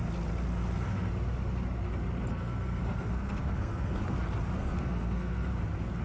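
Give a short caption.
Bus engine running under load with a steady low drone, mixed with rumbling road noise from the rough gravel track.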